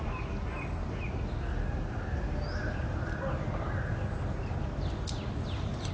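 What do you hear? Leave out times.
Birds chirping and calling in the background over a low steady hum.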